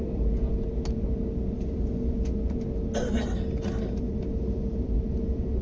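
Airliner cabin noise as the jet taxis: a steady low rumble with a constant hum from the engines and cabin air. A brief hiss about two and a half seconds in.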